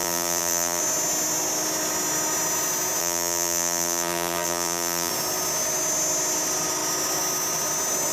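CNC router spindle milling aluminium plate: steady machine noise with a high, steady cutting whine. The whine breaks off briefly a little past midway and stops shortly before the end.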